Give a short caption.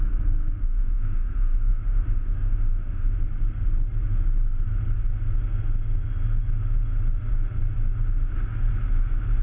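Car engine pulling uphill.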